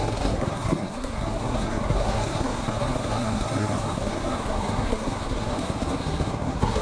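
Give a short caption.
A 9 hp four-stroke single-cylinder rental kart engine running steadily under way, with a dense rushing noise over it.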